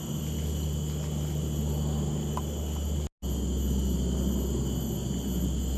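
Steady forest ambience: a low rumble under a thin, steady high drone. The sound drops out completely for a moment about three seconds in, then returns unchanged.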